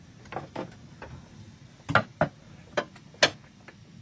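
Irregular knocks and clunks, the two loudest a little past two seconds and about three and a half seconds in. They come from the corner struts being taken out and the lifting cabin top of a traditional wooden Broads yacht being lowered.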